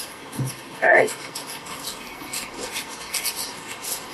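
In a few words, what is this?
plastic glove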